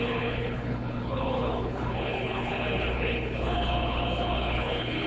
中正區幸福里, Taipei City - Walking through the site in protest
Walking through the site in protest, People and students occupied the Legislature
Binaural recordings
Taipei City, Taiwan, 19 March 2014